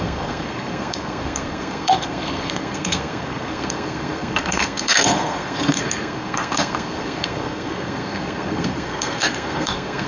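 Small, light metal clicks and taps of fly-tying tools being handled, a whip finisher and scissors clearing the thread after the whip finish, in scattered single clicks, with a denser clatter about halfway through and again near the end.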